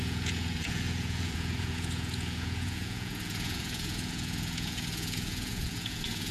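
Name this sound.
lawn mower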